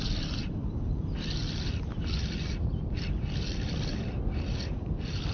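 Jacket sleeve rubbing against the body-mounted camera in a steady rhythm, about one rasping stroke a second, as the arm cranks a spinning reel to retrieve a lure. A low steady rumble runs underneath.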